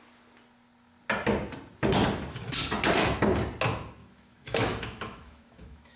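A new steel multi-leaf rear spring for a Triumph Spitfire being slid into place over the top of the differential. The leaves knock and clatter against the car's metal underbody in a loud string of knocks starting about half a second in.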